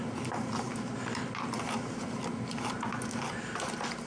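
Spoon stirring inside a foil-lined freeze-dried meal pouch that holds a runny rehydrated egg mix: irregular light clicks and crinkles, with a sharper click near the end.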